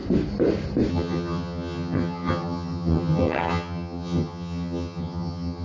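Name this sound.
mixing bowl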